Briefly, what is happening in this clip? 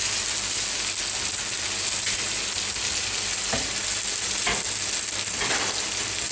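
Barbecue-sauced lobster halves sizzling steadily in their shells on a stovetop griddle, cooking on the griddle's leftover heat after the burner has been turned off.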